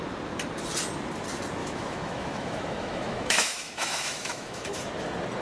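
Metal shopping cart being pushed along: a steady rumble of the wheels rolling, with the wire basket rattling and clinking, loudest just under three and a half seconds in.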